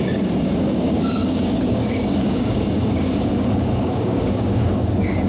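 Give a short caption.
Steady rattle and rumble of a moving passenger train in the vestibule between cars, with the clatter between the coaches (덜컹덜컹) and a few brief high wheel squeaks.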